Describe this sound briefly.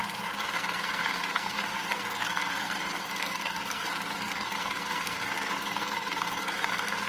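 Atlas lathe running with a router bit in its spindle, milling a slot in an aluminum block.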